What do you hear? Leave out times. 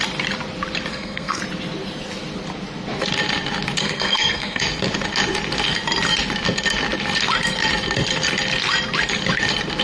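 Drinking water pouring into a glass bowl of ice cubes.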